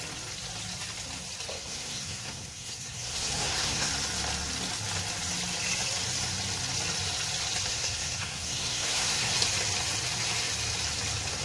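Crispy anchovy fritters (tortang dilis) sizzling in hot oil in a pan, with a steady hiss. The sizzle grows louder about three seconds in and again near the end as they are turned with a spatula.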